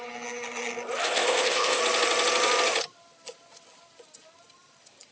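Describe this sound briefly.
Singer 500A sewing machine: the motor hums.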